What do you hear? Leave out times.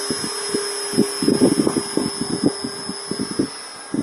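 450-size electric RC helicopter in flight, its motor and rotors giving a steady high whine over a lower hum.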